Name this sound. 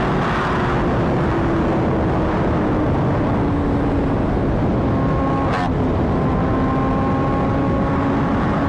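engine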